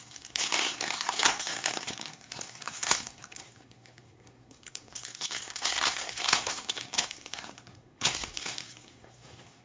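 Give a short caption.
A foil trading-card pack crinkling as it is handled and torn open, in several bouts, with a couple of light knocks.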